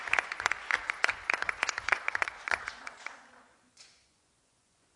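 Audience applauding, the clapping thinning out and dying away about three and a half seconds in.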